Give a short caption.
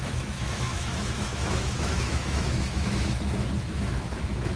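Coal train hopper cars rolling past: a steady low rumble of steel wheels on the rails.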